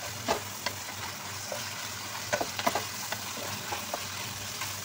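Chicken pieces sizzling steadily as they fry in a pot, with a wooden spatula stirring them and clicking against the pot several times, a cluster of knocks about three seconds in.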